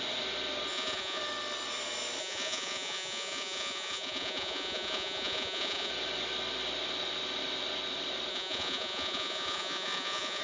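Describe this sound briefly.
Scattered clicks and knocks of the glued-up panel being handled in its bar clamps, two of them loud.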